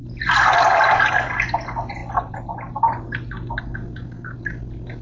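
A short rush of water in a stainless steel sink, then a quick run of drips that thins out to scattered single drops: water draining off a plastic colander.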